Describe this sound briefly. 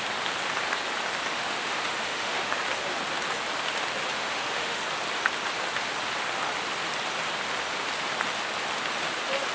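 Steady rain falling on broad jungle leaves: an even hiss with scattered louder single drops.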